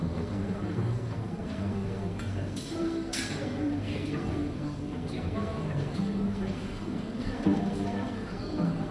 Bergisch Gladbach, Deutschland - Bensberg, Technologie Park, exhibition opening
Inside a bureau or office building of the Technologie Park during an exhibition opening of local artists. The sound of the room and the audience before the opening concert - an anouncement.
soundmap nrw - social ambiences, art places and topographic field recordings